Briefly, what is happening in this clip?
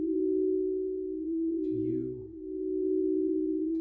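Two quartz crystal singing bowls tuned to 432 Hz, played with mallets, sustaining two steady pure tones close in pitch that pulse slowly against each other.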